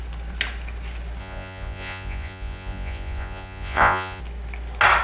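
Marinated potato pieces dropped by hand into tomato sauce in a stainless steel pot: two sharp wet plops about a second apart near the end, over a faint low hum.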